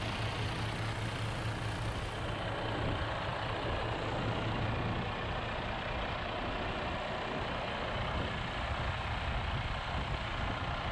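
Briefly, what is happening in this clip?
Detroit Diesel DD15 14.8-litre six-cylinder diesel in a 2014 Freightliner Cascadia idling steadily, heard with the hood open.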